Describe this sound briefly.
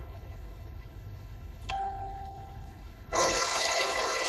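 CSX diesel locomotive's multi-chime air horn sounding two long blasts, with a short sharp note between them, over the steady low rumble of the approaching train.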